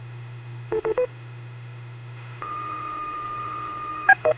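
DTMF touch-tone control tones for a ham radio remote base: three quick tone beeps about a second in, then a steady tone for about a second and a half that ends in two short beeps. The tones command the remote base radio to change frequency.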